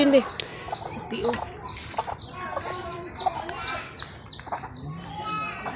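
Chickens clucking, with a run of short high calls, each falling in pitch, about two a second; a voice is heard briefly at the start.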